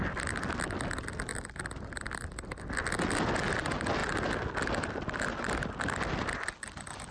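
Loud, gusting wind noise on the microphone of a moving vehicle, with road noise from the wet highway beneath.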